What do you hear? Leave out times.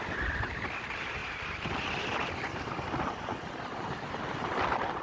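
City road traffic heard from a moving motorbike.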